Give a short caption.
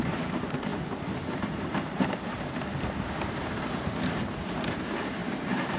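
Dog sled runners hissing and crunching over snow as a two-dog team pulls, with a steady rush broken by frequent sharp crackles and clicks.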